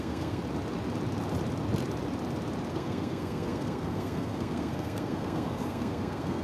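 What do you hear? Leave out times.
Steady road and engine noise inside a car cabin at highway speed, with a few faint clicks.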